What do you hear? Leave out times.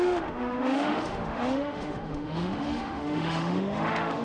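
Two drift cars sliding in tandem: their engines rev hard, the pitch swooping up and down again and again as the drivers work the throttle, over the steady noise of spinning, smoking tyres.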